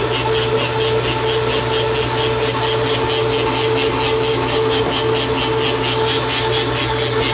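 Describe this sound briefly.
Hobart N50 stand mixer running at a steady speed, its flat beater churning stiff cookie dough in the stainless steel bowl: an even motor hum with a steady higher tone over it.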